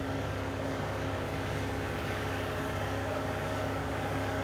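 A machine running steadily: an even, low drone with a pulsing hum over it.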